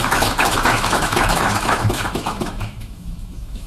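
Audience applauding, thinning out and dying away about three seconds in.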